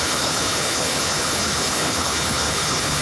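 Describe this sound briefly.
383 cubic-inch stroker built on an LT1 small-block Chevy V8, running on an engine dyno.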